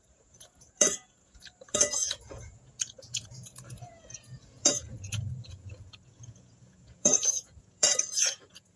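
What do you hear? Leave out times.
Close-up eating of spaghetti: chewing and mouth noises, with a few louder slurps and small clicks of a fork against the plate.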